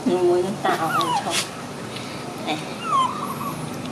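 Young macaques giving short, high-pitched whimpering squeaks that slide down in pitch, in two bouts about two seconds apart.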